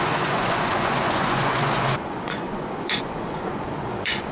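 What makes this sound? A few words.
simmering pot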